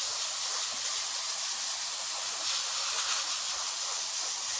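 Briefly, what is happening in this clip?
Paasche hobby airbrush spraying paint.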